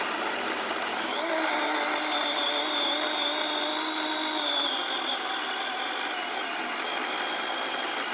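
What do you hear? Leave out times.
DeWalt battery-powered chainsaw ripping lengthwise through a wooden beam: a steady electric motor whine over the rasp of the chain in the wood, the pitch wavering as the saw loads up in the cut.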